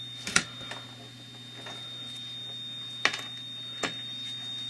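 Steady electrical hum with a thin, high, steady whine from the powered Silver Bullet cutting plotter standing idle between cuts. Three sharp clicks stand out, about a half, three, and four seconds in.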